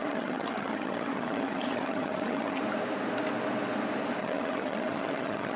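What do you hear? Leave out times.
A steady hum holding a constant tone runs throughout.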